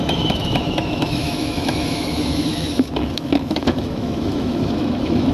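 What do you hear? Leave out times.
Steady wind rush on the microphone and tyre-on-road noise from a camera mounted on a road bicycle riding at racing speed.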